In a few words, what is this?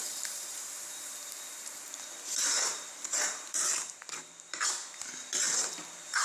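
stirring in pan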